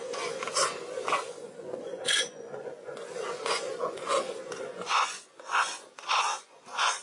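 A kitchen knife slicing through vegetables on a cutting board, about five sharp strokes in a steady rhythm from just past halfway, after a stretch of faint scattered clicks.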